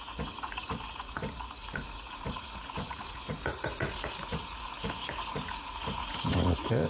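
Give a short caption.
Breville Barista Express steam wand hissing steadily as it steams milk in a stainless pitcher.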